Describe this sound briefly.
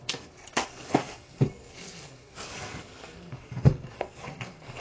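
A cardboard trading-card hobby box being handled and opened on a table: a string of sharp knocks and taps.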